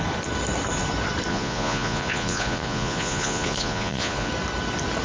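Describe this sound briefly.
Crab-eating macaque chewing banana close to the microphone.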